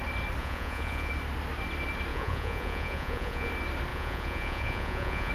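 AUSA road-rail dumper's diesel engine running steadily as it travels on rails, under its warning beeper sounding a high beep about once a second.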